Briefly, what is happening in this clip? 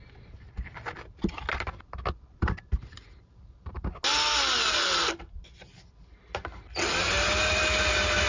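Ryobi cordless drill driving a screw into a 3D-printed plastic part.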